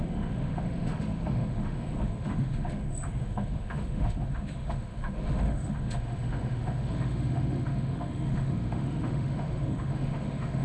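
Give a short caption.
Heavy truck under way: a steady low engine and road noise with frequent clattering rattles.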